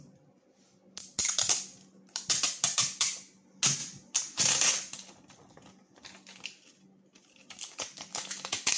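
Crackling and clicking of a clear plastic screen-protector film being handled over a phone, in several short bursts with quiet gaps.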